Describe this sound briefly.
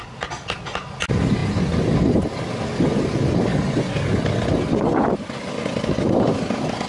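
Work on bamboo poles.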